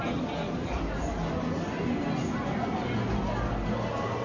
Istanbul, Besşiktaş, dining out
The turkish word KALABALIK is one of the most frequnt ones in use anywhere in Istanbul. It means crowds, accumulation of people, masses, swarming. Here we hear an example of a kalabalık on a thursday night, dining out in Beşiktaş.
23 September 2010, ~22:00